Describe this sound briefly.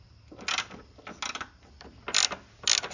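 Socket ratchet on an extension clicking in several short bursts as a 10 mm bolt on the airbox is worked loose.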